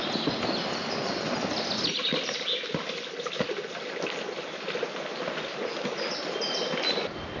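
Woodland ambience with songbirds chirping and singing over a steady outdoor hiss, and a few footsteps near the middle.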